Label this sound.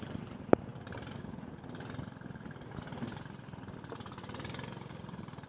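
outboard motor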